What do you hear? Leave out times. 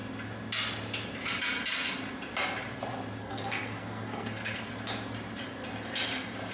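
Bicycle rear rack parts being assembled by hand: metal struts, small bolts and the rack platform clinking, clicking and knocking on a tiled floor in irregular bursts, with a few longer scraping rattles.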